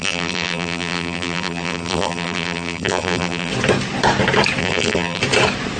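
A series of sharp clinks and knocks of dishes and utensils on a dining table, bunched in the second half, over a steady low hum.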